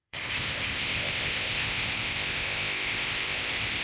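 Heavy rain falling on a swollen river: a steady hiss that starts abruptly a moment in.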